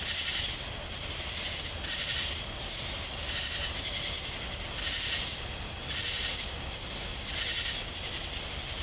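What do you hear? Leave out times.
Night insect chorus: a steady high-pitched trill.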